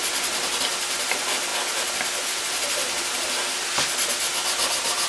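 Paper blending stub rubbed back and forth over graphite on drawing paper: faint rubbing strokes, with a single light tick about three and a half seconds in and the strokes growing more distinct near the end.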